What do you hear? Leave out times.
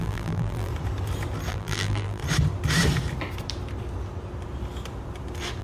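Cordless drill boring a 3/8-inch hole through a plastic bottle cap. First come a few scattered clicks and knocks of handling.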